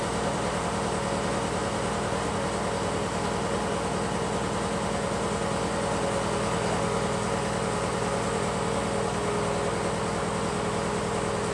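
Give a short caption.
Fish-feed pellet extruder running steadily while pushing out strands of feed: a constant mechanical hum with a steady whine, unchanging throughout.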